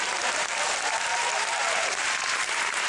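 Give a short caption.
Audience applauding, a dense patter of many hands clapping, with a few voices heard among it.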